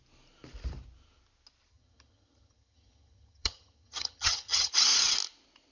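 Cordless impact driver with a hex bit run in several short bursts near the end, backing out an Allen-head bolt from a motorcycle rear brake caliper. A single knock about half a second in.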